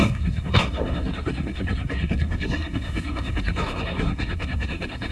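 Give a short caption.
A dog panting steadily and faintly.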